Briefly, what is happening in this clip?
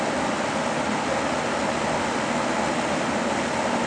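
GE W-27 two-speed box fan running.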